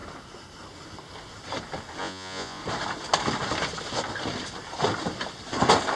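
Footsteps crunching on loose rock and gravel, a string of uneven steps that grows louder in the second half.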